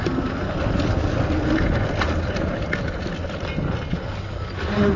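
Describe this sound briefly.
Fatbike riding over a dirt forest trail: steady rolling noise from the wide tyres with scattered knocks and rattles over bumps, and a drone that rises and falls in pitch with speed.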